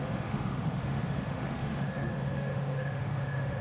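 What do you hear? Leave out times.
CSX diesel-electric freight locomotives passing close at speed: the engines running as a steady, loud drone over the rumble of steel wheels on the rails, with the engine tones changing as one unit gives way to the next.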